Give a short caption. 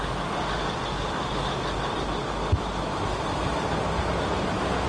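Kominato Railway KiHa 200 diesel railcar pulling away and running along the line, its engine and wheel noise steadily growing louder.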